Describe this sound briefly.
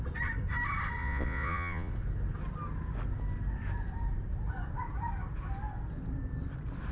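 Roosters crowing.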